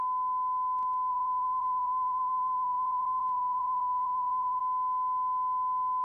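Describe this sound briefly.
Television test-card line-up tone: a steady 1 kHz pure tone held without a break at a constant level.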